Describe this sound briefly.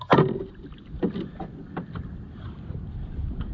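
Water slapping and splashing against a fishing kayak's hull in irregular bursts, with knocks on the hull, while a hooked fish is fought on a bent rod.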